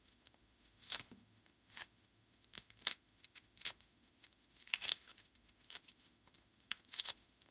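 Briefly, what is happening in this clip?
Soft slime and clay being pressed and peeled out of a silicone mould: irregular short sticky pops and crackles, sometimes in quick clusters, with gaps between.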